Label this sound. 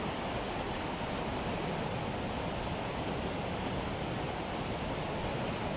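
waterfall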